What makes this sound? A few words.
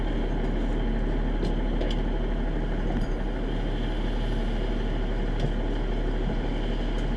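fire engine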